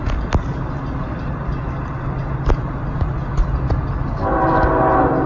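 Diesel locomotive approaching slowly with a steady low engine rumble, then sounding its air horn about four and a half seconds in, a steady multi-note chord held past the end. Two sharp clicks come earlier.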